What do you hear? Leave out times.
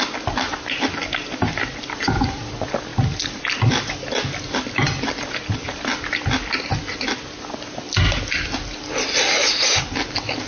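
Close-miked mouth sounds of eating instant noodles: chewing and slurping, with chopsticks and a metal spoon scraping and clicking on the plate.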